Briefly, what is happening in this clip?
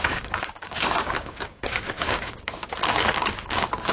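Cardboard packaging of a pudding four-pack being torn open and crumpled by hand, a dense crackling with short pauses.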